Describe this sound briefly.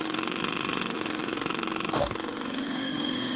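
Off-road trail motorcycle engine running, its pitch rising and falling, with four sharp knocks.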